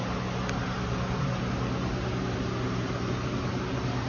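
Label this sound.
machine hum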